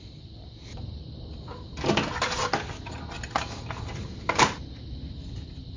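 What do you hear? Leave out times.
Plastic knocks and rattles from a Cube 3 PLA filament cartridge being handled.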